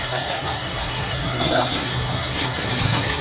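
Toyota Fortuner's engine idling at the tailpipe, a steady low hum.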